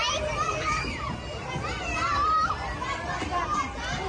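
Children's high voices and squeals in a playground: a sharp rising squeal right at the start, then short calls and a held high call about two seconds in, over background chatter.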